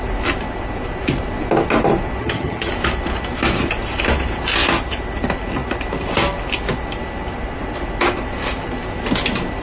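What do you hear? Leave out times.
Plastic housing of a D-Link Wi-Fi router being pried open with a screwdriver: irregular sharp clicks and snaps as the case's clips let go, with taps and scrapes of the screwdriver on the plastic.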